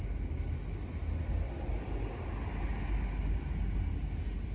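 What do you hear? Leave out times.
GWR Class 800 bi-mode train rolling slowly past at close range.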